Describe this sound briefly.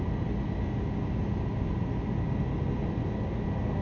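Fire truck's diesel engine running steadily at high idle, a constant drone with a steady hum and whine.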